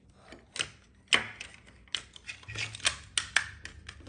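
Plastic parts of a Transformers Ratchet action figure clicking and snapping as it is folded from robot into vehicle mode: an uneven run of small clicks with a few sharper snaps.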